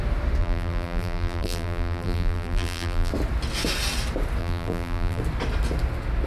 Diegem, Stationsstraat - Abribus / Bus Stop.